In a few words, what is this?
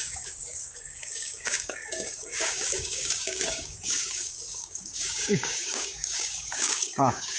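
vegetation rustling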